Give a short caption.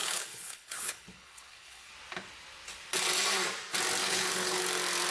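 Cordless power driver with a 10 mm socket spinning bolts out of the underside of the front bumper.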